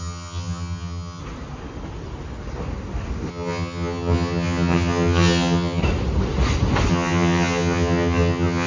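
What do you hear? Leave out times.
New York City Subway 1 train of R62A cars pulling out of the station and accelerating past.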